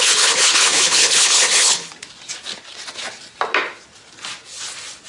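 Hand sanding of a hardwood elm table leg with a small piece of sandpaper, in quick back-and-forth strokes of about five a second that stop about two seconds in. The sanding knocks back fresh wire-wheel scuff marks in the wood.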